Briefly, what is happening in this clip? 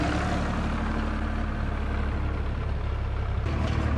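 Zetor 5211 tractor's three-cylinder diesel engine working in the field, heard in several spliced takes whose engine note changes abruptly from one to the next.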